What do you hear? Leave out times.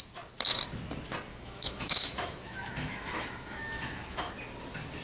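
Light taps and clicks of thin wooden gear cutouts being handled and fitted onto nail pivots on a pine board.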